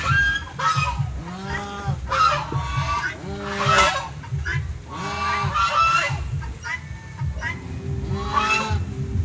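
Domestic geese honking, a string of loud calls one after another, with a short lull near the end.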